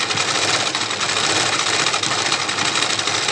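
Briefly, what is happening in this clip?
Electric sewing machine running fast, stitching embroidery through fabric held in a hoop.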